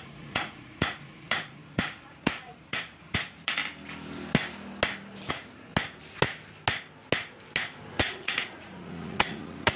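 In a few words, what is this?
hammer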